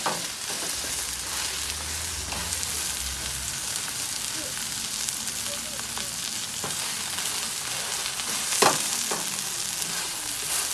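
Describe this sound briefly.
Seafood pajeon frying in oil in a pan on a gas stove.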